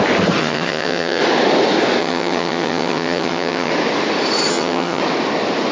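Surf breaking and washing up the beach, a steady rush of noise. A brief high-pitched squeak comes about four seconds in.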